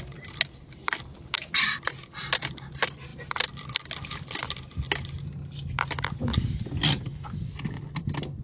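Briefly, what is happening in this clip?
Irregular clicks and rattles, some quick and close together, over a steady low hum.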